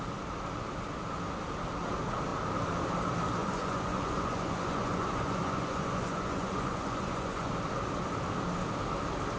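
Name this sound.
rain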